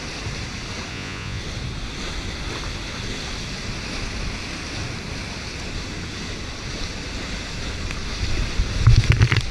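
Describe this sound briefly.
Rushing whitewater of the Nantahala River at high flow, heard from the kayak.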